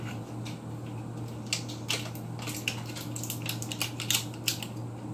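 Scattered light clicks and knocks of kitchen items being handled and moved about while someone rummages through cupboards, mostly from about one and a half seconds in, over a steady low hum.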